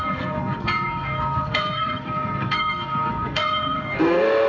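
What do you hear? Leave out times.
Train sounds.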